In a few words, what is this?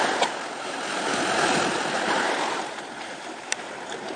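waves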